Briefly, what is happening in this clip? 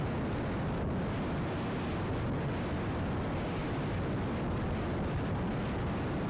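Gale-force wind buffeting the microphone in a steady, loud rush, over heavy surf breaking on rocks.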